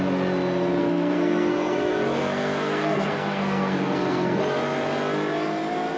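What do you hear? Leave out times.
BMW GT race car's engine heard from its own onboard camera at racing speed, the pitch climbing and dropping as it runs through the gears.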